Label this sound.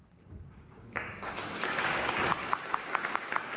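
audience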